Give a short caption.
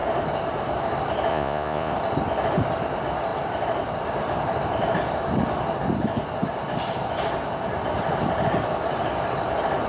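GE ES44-series diesel-electric locomotive (GEVO-12 engine) idling while tied down, a steady hum.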